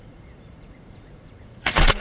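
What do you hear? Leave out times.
Shotgun firing at a flying pheasant.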